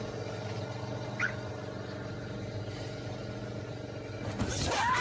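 A steady low hum, like a distant motor, with one short rising chirp about one and a half seconds in; near the end a rush of noise builds into a sharp knock as a girl throws herself onto an inflatable tube at the top of a slip-and-slide.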